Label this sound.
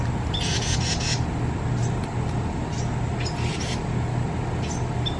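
wren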